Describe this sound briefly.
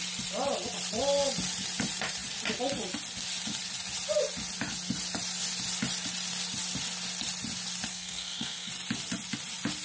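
Garlic and onion sizzling in a nonstick frying pan while a wooden spatula stirs them, with many small clicks and scrapes of the spatula against the pan.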